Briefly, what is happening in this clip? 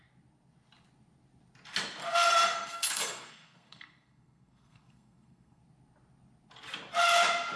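Woodland Mills bandsaw tooth setter cycling on a steel band-saw blade.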